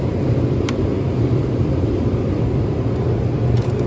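A steady low rumble and hum, with one faint click about half a second in.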